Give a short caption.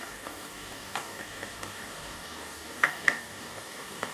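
Marinated chicken and tomatoes frying in oil in a wok, a steady sizzle. A metal spoon stirs and presses the tomatoes against the pan, giving irregular clinks and scrapes.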